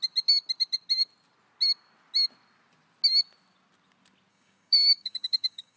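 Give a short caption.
Killdeer giving its shrill alarm call.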